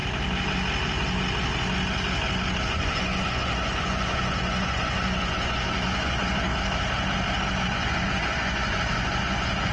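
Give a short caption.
Ford F-450 Super Duty bucket truck's engine idling steadily while its Terex aerial boom is lowered and stowed.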